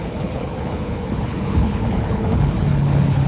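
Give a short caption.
Street traffic: cars driving past, engine hum and tyre noise rising and fading.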